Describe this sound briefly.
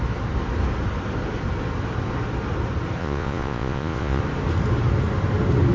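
Steady rumble of a moving Amtrak passenger train heard from inside the coach, wheels running on the rails.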